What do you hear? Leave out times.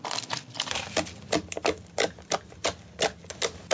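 Hands playing with slime, in several short clips. First, foam-bead slime is pressed, with soft scattered crackling.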